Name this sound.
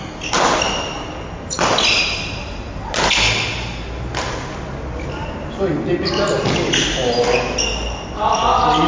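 badminton racket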